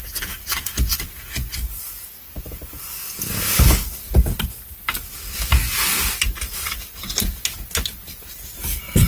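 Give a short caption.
Hands fitting a plastic headrest-mount bracket onto a car seat's headrest posts: a string of irregular plastic clicks and knocks with short spells of scraping.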